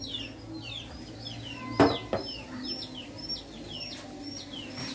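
Chicks peeping over and over, a fast run of short, high, falling peeps. There is one sharp clank about two seconds in, over a faint low steady hum.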